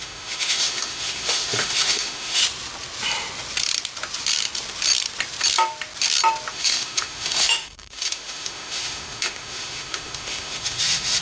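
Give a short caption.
Hand socket ratchet clicking in runs as the 13 mm oil pump bolts are turned out of a 4L80E transmission case, with occasional clinks of metal.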